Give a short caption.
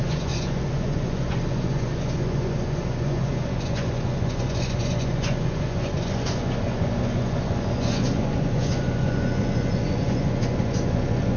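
Double-decker bus engine heard from inside on the upper deck, running with a steady low hum.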